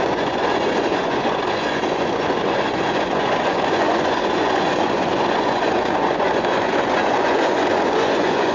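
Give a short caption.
Freight cars of a mixed train (gondolas, covered hoppers and tank cars) rolling past at speed: a loud, steady rush of steel wheels on the rails.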